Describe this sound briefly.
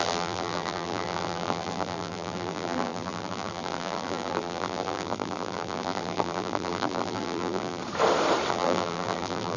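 Steady rain pattering on a pool of water and rock.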